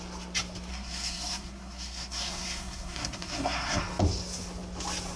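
Hands smoothing a vinyl backdrop against the back glass of a tank: faint rubbing and rustling with small clicks, and one sharp knock about three and a half seconds in. A steady low hum runs underneath.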